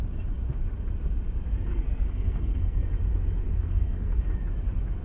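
Steady low rumble of a car driving, starting suddenly and holding even throughout.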